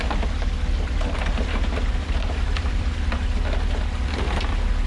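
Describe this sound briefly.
Steady low machine hum with many scattered clicks and knocks over it.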